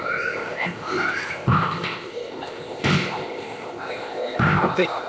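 A ball struck hard by bare feet on a concrete court, four sharp kicks about a second or more apart, with spectators calling and shouting in between.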